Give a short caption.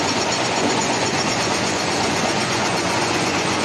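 Steady, even din of a fresh-chili washing, chopping and sorting line running, with its conveyors and washer machinery going continuously.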